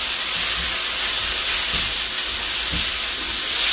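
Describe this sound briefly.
Shredded jackfruit sizzling in a hot skillet as it is stirred with a spatula, just after a splash of tamari hit the pan.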